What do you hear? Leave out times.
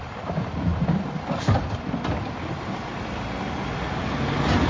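Autocar refuse truck with a Heil Multitask side-loader body at work: the engine runs steadily under sharp knocks as carts are handled.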